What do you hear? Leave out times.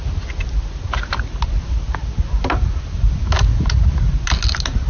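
Scattered light clicks and taps from hands handling a Thompson/Center Compass bolt-action rifle on its bench rest.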